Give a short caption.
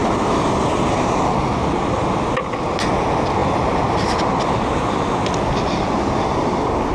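Steady, muffled rushing of ocean surf along a lava-rock shoreline.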